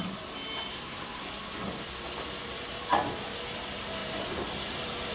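Steam hissing steadily from the C62-class steam locomotive C62 2, with one sharp knock about three seconds in.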